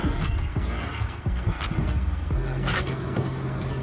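Light rubbing and scattered soft knocks as a hand pushes on a rubber cargo mat. A low steady hum comes in a little past halfway.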